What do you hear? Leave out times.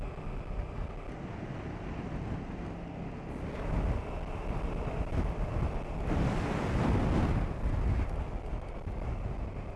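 KTM 1290 Super Duke GT's V-twin engine running at road speed, with wind rushing over the microphone.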